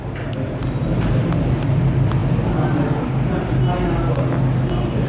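Scattered light clicks and small knocks of handling while a whiteboard marker is fetched and changed, over a steady low hum.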